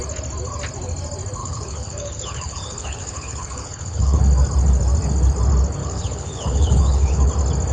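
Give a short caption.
Insects calling: a pulsing high chirp.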